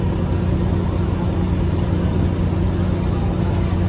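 A bus engine idling with a steady low hum.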